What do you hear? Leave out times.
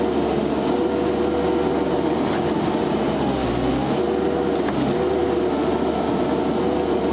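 Engine of an SCL 1000 compact loader running steadily at working speed.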